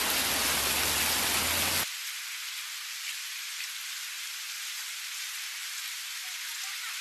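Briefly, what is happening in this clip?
Small waterfall splashing down a rock face: a steady rush of falling water.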